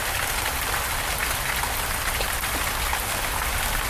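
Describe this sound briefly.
Steady rain falling on the surfaces of a garden, a continuous hiss dotted with the ticks of single drops, over a low steady rumble.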